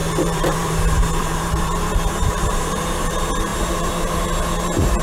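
Electric stand mixer running steadily, its whisk whipping chocolate whipped topping close to stiff peaks, with a few faint clicks.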